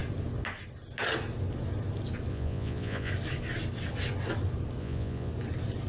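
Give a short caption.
Kitchen knife slicing raw chicken breast into strips on a plastic cutting board: a run of short, soft cutting strokes over a steady low hum.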